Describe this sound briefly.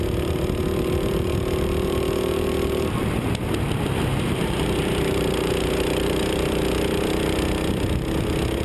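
Rental kart engine running hard, heard from on board the kart.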